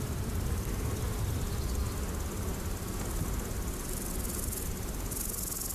Meadow at średniak, Szczawnica, Poland - (183 BI) Meadow insects
Binaural recording of insects on a meadow, on Średniak Hill.
Recorded with Soundman OKM on Sony PCM D100